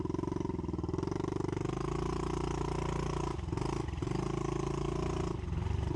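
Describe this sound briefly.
Pit bike engine running as it is ridden along a trail, its note rising and falling with the throttle.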